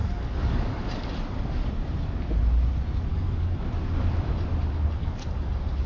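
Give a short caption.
Wind buffeting the microphone as a loud, gusting low rumble, over the steady noise of road traffic.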